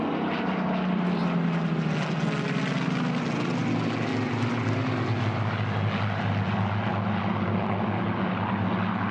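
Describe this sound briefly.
Piston aero engines of a formation of Spitfire and Hurricane fighters droning overhead as they fly past.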